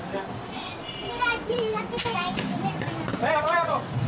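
Four sharp knocks in the second half, a butcher's cleaver striking a wooden chopping block, with voices talking in the background.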